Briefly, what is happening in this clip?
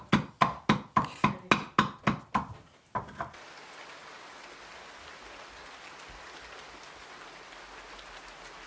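Wooden pestle knocking in a wooden mortar while walnut kernels are crushed.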